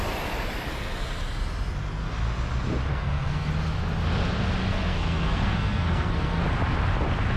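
Car driving on a wet, slushy road, with tyre hiss and wind buffeting the microphone. About two seconds in, a low engine hum comes up and rises slightly in pitch as the car pulls away through the intersection.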